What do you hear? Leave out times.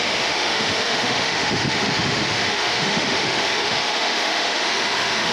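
Steady drone of a 1978 Cessna 172N's engine and propeller in flight, heard as an even rushing noise through the headset intercom feed.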